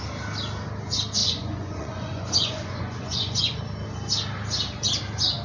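Small birds chirping: short, high chirps repeated irregularly a couple of times a second, over a low steady hum.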